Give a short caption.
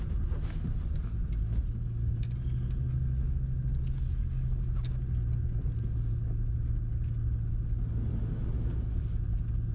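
Car running at low speed on a gravel track, heard from inside the cabin: a steady low engine hum and tyre rumble, with scattered short clicks and ticks.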